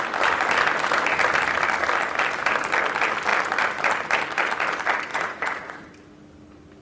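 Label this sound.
applause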